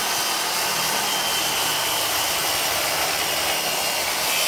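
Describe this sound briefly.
Corded circular saw cutting through a sheet of plywood, running loud and steady.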